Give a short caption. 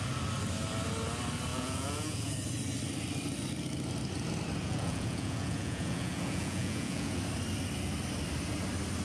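Many motorcycle engines running at once as a column of bikes rides slowly past in a steady stream.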